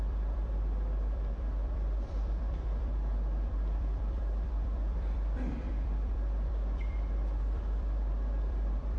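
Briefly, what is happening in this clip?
A steady low hum throughout, with scattered short clicks and knocks.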